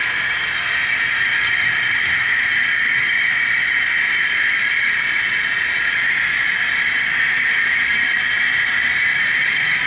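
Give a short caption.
Model train running on the layout's track.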